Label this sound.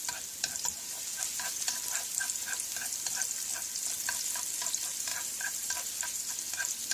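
frying pan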